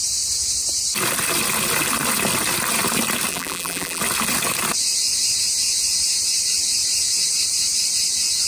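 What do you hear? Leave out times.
Steady high-pitched insect chorus.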